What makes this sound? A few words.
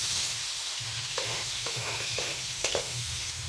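frying onions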